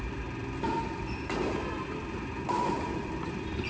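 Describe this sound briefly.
Badminton rackets smacking a shuttlecock in a rally.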